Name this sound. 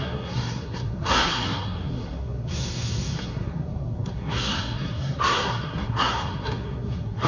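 breathing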